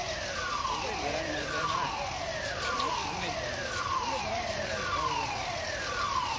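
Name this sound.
siren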